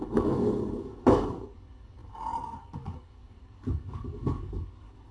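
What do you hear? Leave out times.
Handling noises.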